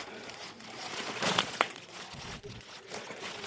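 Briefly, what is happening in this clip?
Thin plastic crinkling as a clear plastic container is handled close to the microphone.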